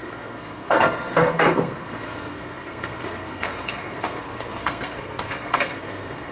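Cooking pot and lid clattering on the stove: three loud knocks about a half to one seconds in, then lighter clinks and taps.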